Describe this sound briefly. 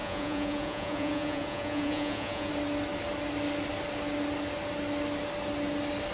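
Steady machine hum.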